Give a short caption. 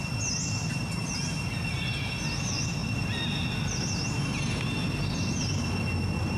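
Outdoor ambience: birds chirping in short repeated calls over a steady high-pitched insect drone and a low rumble.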